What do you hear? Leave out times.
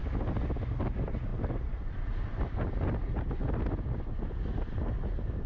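Wind buffeting the microphone while riding a motorcycle down the street, a steady rush with low rumble underneath.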